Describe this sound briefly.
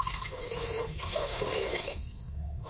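Water poured from a tumbler into a pressure-cooker pot of thick fried masala, splashing steadily.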